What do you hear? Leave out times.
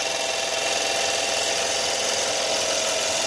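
Manual milling machine running a fly cutter across a cast iron exhaust manifold flange on a finish pass: a steady mechanical drone with a whine.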